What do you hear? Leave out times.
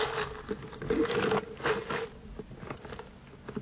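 Clear plastic drink cup with a straw handled close to the microphone and sipped from.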